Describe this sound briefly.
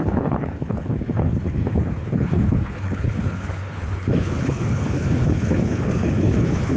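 Long boat's engine running steadily under way, with wind buffeting the microphone and water rushing along the hull.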